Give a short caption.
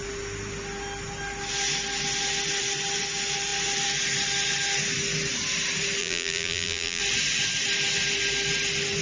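CNC router spindle running with a steady whine while its bit engraves letters into a PVC board, short higher-pitched tones coming and going as the head moves.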